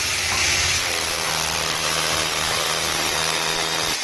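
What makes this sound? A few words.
rotary hammer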